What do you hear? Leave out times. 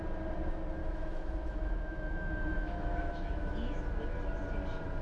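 Interior ride noise of a 2013 New Flyer D60LFR articulated diesel bus on the move.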